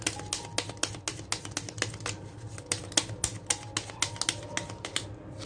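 A deck of cards being shuffled by hand: an uneven run of crisp clicks, several a second, as the cards slap together.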